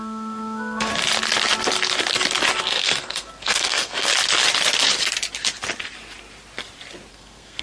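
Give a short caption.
Paper crinkling and tearing as a page is pulled off a desk calendar.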